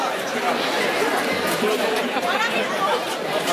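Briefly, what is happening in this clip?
A group of young men talking over one another at once: overlapping chatter with no single voice standing out.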